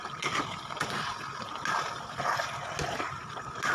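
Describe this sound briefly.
A metal spoon stirring chicken and potatoes in a wok, with repeated irregular clicks and scrapes against the pan over a steady hiss.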